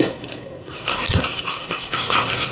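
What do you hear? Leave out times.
Handling noise from a plastic tub of bicarbonate of soda.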